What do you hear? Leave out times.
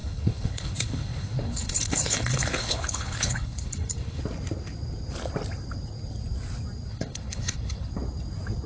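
Water splashing and sloshing around a German wirehaired pointer wading through shallow lake water.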